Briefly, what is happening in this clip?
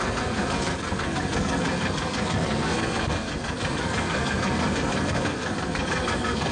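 Engine of a small park train running steadily, heard from aboard the open carriage as it rides along.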